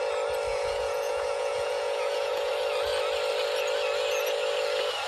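Small electric motors and gearboxes of a Huina radio-controlled toy excavator whining steadily as it drives its tracks, stopping briefly near the end.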